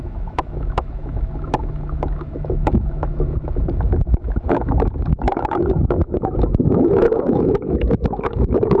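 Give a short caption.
Water heard from underwater beneath a sailboat's hull.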